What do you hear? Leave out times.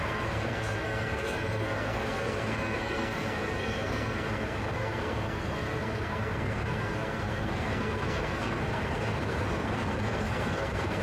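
Double-stack container well cars of a long freight train rolling past: steady noise of steel wheels running on the rail.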